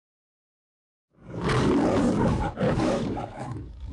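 The MGM logo lion roar: after a moment of silence, a lion roars about one and a half seconds in, then roars again more softly, the sound trailing on past the end.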